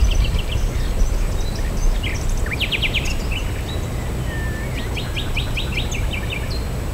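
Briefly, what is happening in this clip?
Several songbirds singing and calling.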